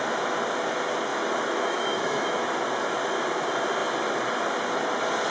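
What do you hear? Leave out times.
Steady rushing machinery noise with no clear beat from the plant turning over the 1878 Godard & Massey compound rotative beam engine.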